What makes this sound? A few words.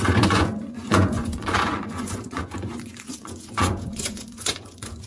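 tape peeling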